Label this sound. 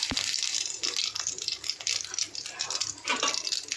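frying food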